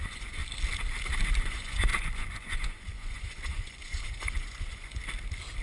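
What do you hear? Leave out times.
Downhill mountain bike descending a steep, slippery dirt track.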